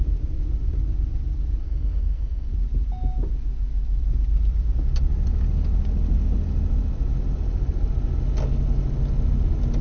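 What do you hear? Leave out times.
Inside the cabin of a Volvo 264GL driving slowly at night: the quiet 2.7-litre PRV V6 running under low road and tyre rumble, with a few faint clicks.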